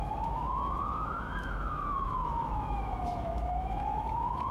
Sint-Jans-Molenbeek, Belgium - Verheydenstr walk1 close siren, trains
Start of a walk along exploring the Verheyden street to Jacque Brel station soundscape. In this place I'm leaning against a wall with the sounds of the Weststation mid distance. A close siren (ambulance) passes by and 2 train. A tram faintly tings.
Anderlecht, Belgium, 15 October